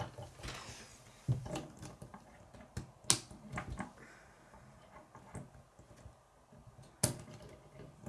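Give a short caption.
K'nex plastic rods and connectors being handled and snapped together: sharp plastic clicks at irregular intervals.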